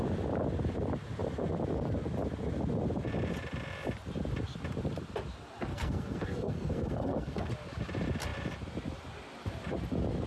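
Wind buffeting the microphone outdoors, with indistinct voices of people talking nearby.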